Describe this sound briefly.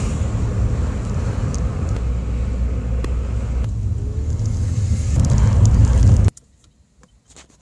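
Low rumble of road and engine noise inside a moving car's cabin.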